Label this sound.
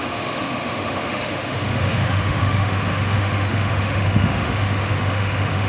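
tugboat engine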